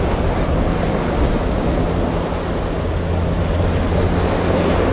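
Bayliner 185 bowrider's engine droning steadily as the boat runs through choppy water, with the rush of wash and surf and wind on the microphone. There is a single sharp knock near the end.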